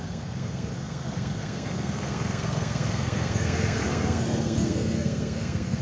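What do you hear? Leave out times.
Outdoor ambience with a motor vehicle going by.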